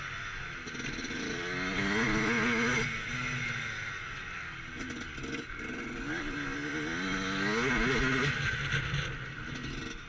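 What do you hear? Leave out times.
Yamaha YZ125 two-stroke motocross engine heard from the bike itself, the revs climbing and falling again and again with the throttle and gear changes, with several hard accelerations.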